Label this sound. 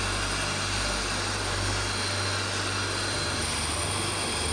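engine noise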